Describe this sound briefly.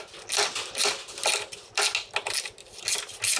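Ratchet spanner clicking in fast runs as bolts are undone.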